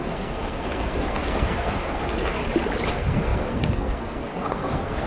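Wind buffeting the microphone over the wash of sea water against a harbour seawall, steady throughout.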